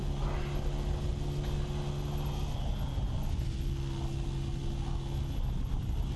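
Motorcycle engine running at a steady cruise with a constant drone, under heavy wind rush on the bike-mounted microphone.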